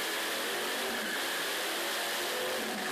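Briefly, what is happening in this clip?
Holden V8 in a ride-on lawn mower revving hard, its pitch rising and falling over and over, during a tyre burnout with the rear tyres spinning and squealing on concrete.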